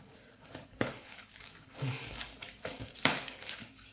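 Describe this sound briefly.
Snap-off box cutter slicing and scraping through layers of brown packing tape and cardboard, with the tape crinkling.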